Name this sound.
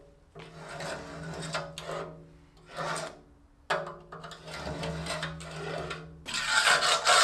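scraping, angle grinder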